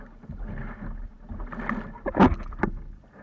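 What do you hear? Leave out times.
Double-bladed paddle strokes on a sit-on-top kayak: irregular splashes and water slapping against the plastic hull.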